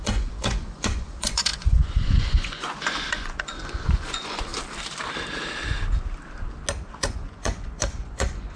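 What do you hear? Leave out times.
Ball-peen hammer striking a punch set in an NP435 transmission's top shift cover, driving out a pin.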